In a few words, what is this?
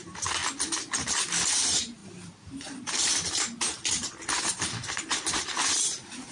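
Lego bricks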